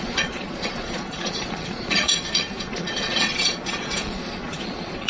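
Metal spoon and fork clinking and scraping on ceramic plates while eating, a handful of sharp clinks over quieter scraping.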